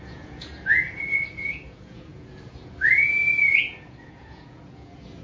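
A person whistling twice. Each whistle slides up and then holds one pitch for about a second, and the second is a little longer than the first.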